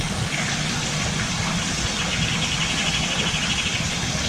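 A high, rapid animal trill of evenly spaced pulses, lasting about two seconds and starting about two seconds in, over a steady background hiss.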